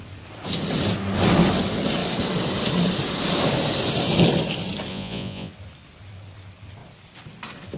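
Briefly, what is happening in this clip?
Wooden profile template scraped along wet sand-cement mortar in a steel channel form, cutting the ridged profile of a concrete fascia board.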